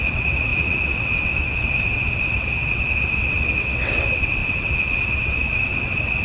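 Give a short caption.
Dusk chorus of insects such as crickets: several steady high-pitched trills at different pitches layered together, one finely pulsing, with a low background rumble.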